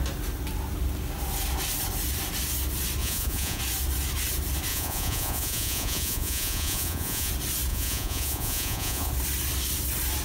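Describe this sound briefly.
Cloth rubbing boiled linseed oil into an oak bowl, a faint, quick swishing of repeated wiping strokes over a steady low hum.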